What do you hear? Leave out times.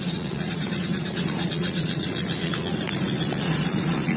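Steady background noise: a low, even hum with a constant high-pitched hiss over it, and a few faint ticks.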